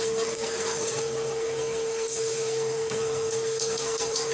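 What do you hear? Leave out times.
A steady pure tone held at one unchanging pitch, over faint background noise.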